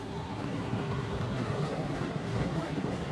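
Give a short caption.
R160B subway train with Siemens traction motors pulling out of an elevated station: the motors' electric whine holds a steady pitch.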